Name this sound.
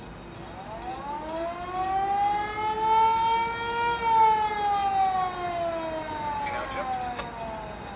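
siren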